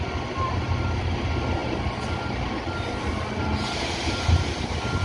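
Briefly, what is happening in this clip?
Heavy race-car transporter trucks with diesel engines running, a truck's reversing alarm beeping steadily.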